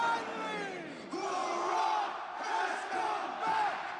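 Arena crowd yelling and chanting together: one long call that falls in pitch at the start, then a run of shorter chanted calls over a steady roar.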